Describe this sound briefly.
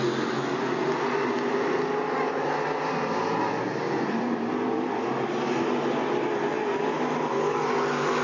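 Several dirt-track race cars running flat out around the oval together, a loud, continuous engine noise whose pitch rises and falls as the cars go through the turns and down the straights.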